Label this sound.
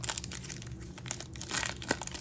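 foil wrapper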